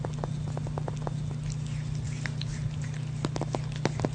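Deer licking and grooming a cat's head and fur: irregular short wet clicks and smacks of tongue and lips, a few a second, getting louder near the end.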